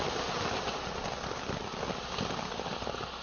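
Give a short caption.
Fuse fizzing.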